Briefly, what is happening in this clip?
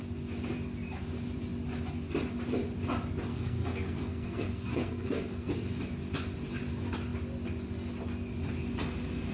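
Motor scooter engine running with a steady hum.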